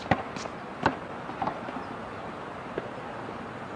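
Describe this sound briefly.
Basketballs bouncing on an outdoor court: a dozen or more sharp thuds at uneven intervals over steady outdoor background noise.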